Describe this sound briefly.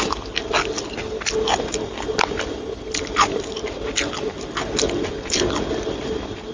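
Close-up eating sounds.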